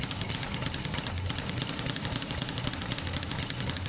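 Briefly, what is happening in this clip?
Speed bag being punched nonstop, a rapid, even rattle of the leather bag hitting the rebound board.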